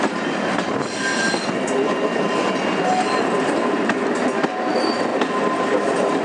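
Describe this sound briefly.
Heard from an open window of a Mk2 passenger coach, the train running on curved track: a steady rumble and rush with occasional clicks and knocks from the rails.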